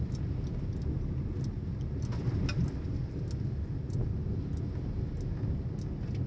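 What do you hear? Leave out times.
Inside a car driving on a rough gravel road: a steady low rumble of tyres and engine, with scattered sharp ticks.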